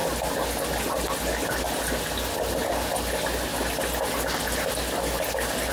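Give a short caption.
Aquarium water bubbling and trickling steadily, with many small pops over a low steady hum.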